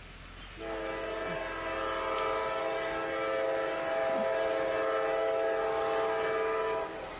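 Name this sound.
train horn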